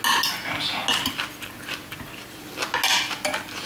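Metal spoon and fork clinking and scraping against glass dishes while food is scooped up: a few sharp clinks, the loudest about three seconds in.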